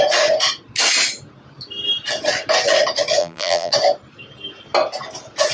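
Metal spoon scraping and knocking inside a tin can of sweet corn, clearing the last of it out into the pot: a run of short scrapes and taps in bunches.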